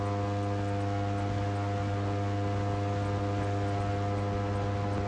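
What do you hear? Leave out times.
Airboat's engine and big air propeller running at a steady speed, a loud, unchanging low-pitched hum with many overtones.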